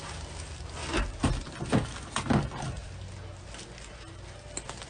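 Ribbon being handled and tied by hand on a bow maker: a few short rustles and light knocks about one and a half to two and a half seconds in, with quiet handling before and after.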